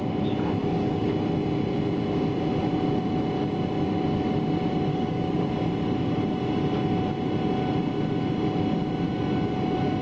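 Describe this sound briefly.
Steady roar of a Boeing 777-300ER's GE90-115B turbofan engines and airflow heard inside the cabin by the wing, with several steady tones running through the rush, as the airliner climbs out after take-off.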